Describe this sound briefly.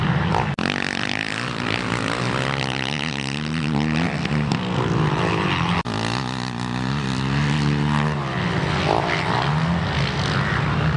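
Motocross dirt bikes racing over jumps, their engines revving up and dropping back again and again as the riders work the throttle.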